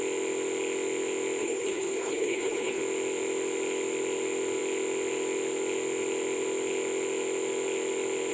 Sound effects > Objects / House appliances
small cassette tape recorder
This's my old small cassette recorder. It's a Panasonic RQA-200 ;)
fx, noice, tape, sound, cassette